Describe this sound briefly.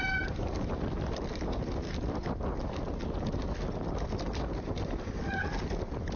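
Mountain bike riding down rough singletrack: a steady, loud rumble of tyres on the trail and wind on the camera.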